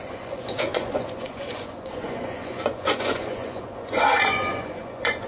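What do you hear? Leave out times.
Aluminium pot lid being handled on a workbench: scattered light knocks and scrapes.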